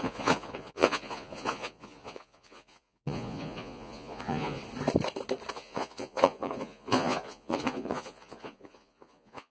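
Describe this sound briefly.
Sheets of paper being handled, crumpled and torn.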